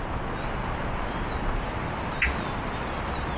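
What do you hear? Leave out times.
Small birds chirping in short, falling calls over a steady outdoor hiss.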